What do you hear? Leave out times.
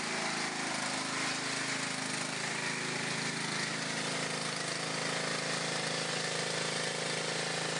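Briggs & Stratton 12 hp single-cylinder engine on a Craftsman riding lawn tractor idling steadily just after a cold start, the engine still cold.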